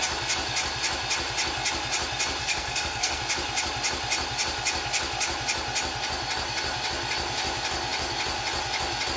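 Kohler Courage 20 engine of a Cub Cadet LT1045 lawn tractor being cranked by its electric starter with the choke on: a steady, fast, even cranking beat with a starter-motor whine, the engine not firing. Fuel is only just reaching the newly replaced carburetor.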